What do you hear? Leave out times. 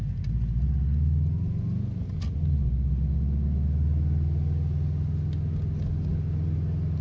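Turbocharged EJ205 flat-four of a 2003 Subaru WRX, heard from inside the cabin as the car pulls away.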